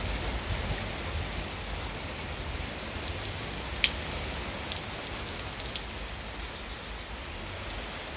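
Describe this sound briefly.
Gentle, steady rain falling with an even hiss, and now and then single drops ticking sharply close by.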